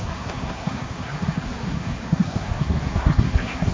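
Hoofbeats of two galloping racehorses on turf, a fast run of dull thuds that grows louder toward the end as the horses come closer.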